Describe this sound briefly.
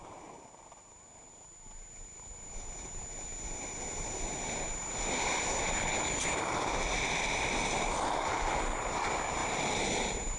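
Rushing wind buffeting the microphone of a camera skiing downhill, mixed with the hiss and scrape of skis sliding and turning on snow.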